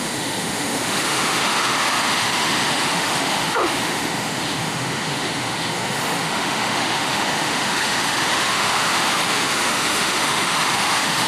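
Oscillating lawn sprinkler spraying water over grass and garden plants: a steady hiss of falling spray. About four seconds in, a short sound slides down from high to low.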